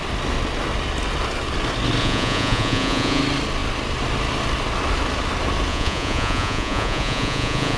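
Husqvarna Norden 901's parallel-twin engine running steadily at riding speed, heard from the rider's seat under a constant rush of wind and tyre noise on a gravel track.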